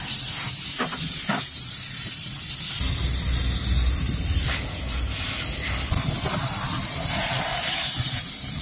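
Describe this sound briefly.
Compressed-air spray gun with a fluid canister hissing steadily as it blasts a cleaning mist over a bulldozer final drive housing, bearings and gears, the hiss stepping in level a few times.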